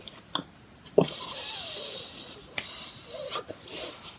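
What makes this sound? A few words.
breathing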